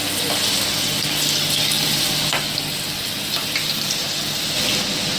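Masala-coated snake gourd pieces deep-frying in hot oil as more are dropped in: a steady sizzle with a few scattered sharp pops.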